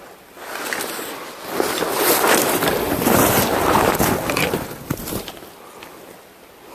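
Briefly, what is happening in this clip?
Footsteps crunching through snow and brush.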